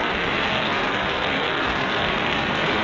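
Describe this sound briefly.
Radio-controlled Super Cub model airplane in flight, heard from on board: a loud, steady rush of propeller, motor and wind noise with no change in pitch.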